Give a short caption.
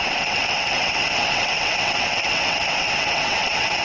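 Model train's small electric motor and gearing whining steadily as the locomotive runs, picked up close and loud by a miniature camera riding on the train, with a constant hiss over it.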